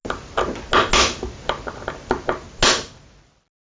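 Handling noise: a series of light clicks and knocks, the loudest about a second in and just before three seconds, then the sound cuts off suddenly.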